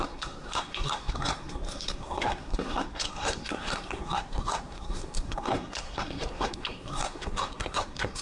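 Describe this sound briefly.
Close-miked crunching and chewing of whole raw red chili peppers.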